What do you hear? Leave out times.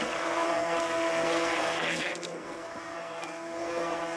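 Stainless steel immersion (stick) blender running in a pot of thick puréed squash sauce, mixing in heavy cream.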